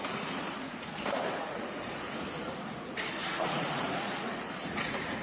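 Ice hockey skates scraping and carving on the ice, with a few sharp clacks of sticks and puck, the loudest about one and a half seconds in.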